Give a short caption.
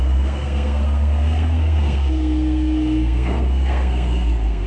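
Heavy diesel truck engine running loud and close at low speed.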